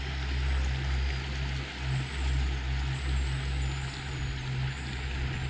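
Shallow river rushing steadily over a stony riffle.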